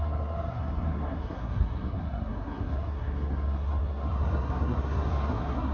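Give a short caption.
Class 66 diesel locomotives running.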